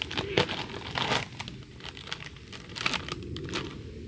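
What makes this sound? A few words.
snack bag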